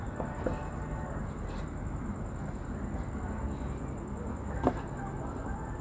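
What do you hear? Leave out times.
Electric table fan running with a steady low whir.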